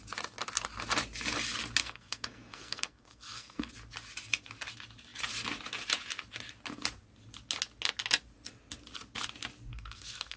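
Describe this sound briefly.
A sheet of origami paper being handled, folded and creased by hand: faint, irregular rustling with many short crackles, a few of them sharper.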